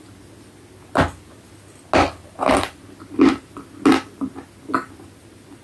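A person biting into and chewing something hard and crunchy with the mouth closed: a first crunch about a second in, then about six more crisp crunches over the next four seconds.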